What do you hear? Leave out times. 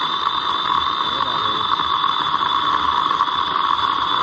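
Cordless electric saw with its motor running steadily while it cuts into an overhead branch.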